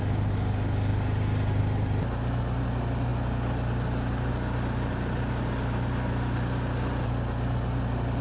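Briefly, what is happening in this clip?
Arctic Cat ATV engine running steadily while it tows a trailer loaded with maple logs. Its note changes a few times along the way.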